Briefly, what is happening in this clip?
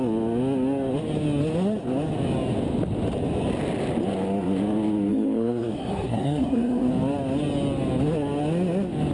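KTM 125 EXC two-stroke single-cylinder enduro engine, heard from the rider's helmet, revving up and dropping back over and over as the rider accelerates and shuts off between corners and jumps on a tight dirt track.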